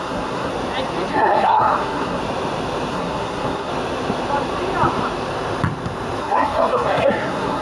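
Football players shouting on the pitch, with a single sharp thud of the ball being kicked about five and a half seconds in, over a steady background hiss.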